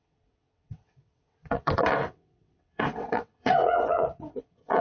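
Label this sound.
dog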